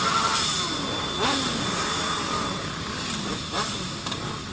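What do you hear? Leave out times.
Many motorcycle engines idling and being blipped at once, overlapping short revs rising and falling in pitch.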